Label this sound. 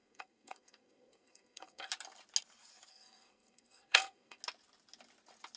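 power drill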